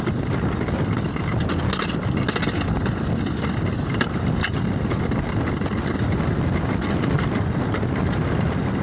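A car driving along a snowy road: a steady low rumble of engine and tyres, with a few light knocks.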